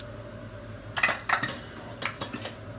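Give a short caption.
Kitchenware clattering as a bowl and utensils are set down on the stove.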